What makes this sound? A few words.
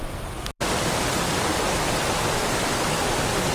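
stream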